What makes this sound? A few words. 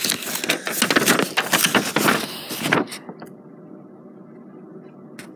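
handling noise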